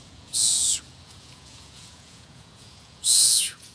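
A cat hissing twice in warning: two short, loud hisses, the second a little longer, about two and a half seconds apart.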